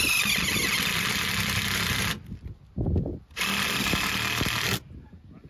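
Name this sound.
impact driver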